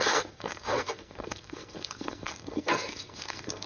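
Close-miked eating of a soft chocolate-filled mochi: a loud bite near the start, then wet chewing with many small clicks.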